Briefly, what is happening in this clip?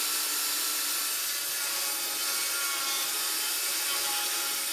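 Benchtop table saw running and ripping hardwood strips into thin molding: a steady whine with many tones over the noise of the blade cutting wood.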